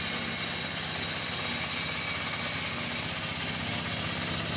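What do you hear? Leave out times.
Steady running of the engine-driven vertical band saw while planks are fed through the blade: an even mechanical drone that does not change.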